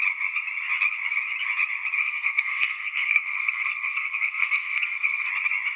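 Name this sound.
animals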